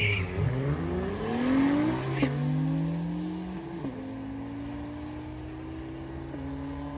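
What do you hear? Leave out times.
Drag-race launch: an Acura NSX and another car accelerate hard off the line.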